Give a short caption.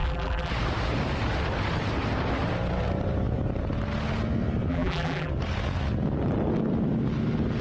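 Yamaha motorcycle engine revving hard at high speed, heavy wind rushing over the helmet-mounted microphone.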